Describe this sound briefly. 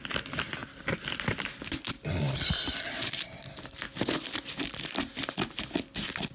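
Paper packaging on a cardboard parcel box being torn open and crumpled by hand: a dense run of crackles and short rips.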